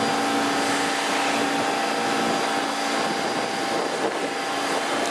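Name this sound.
subway train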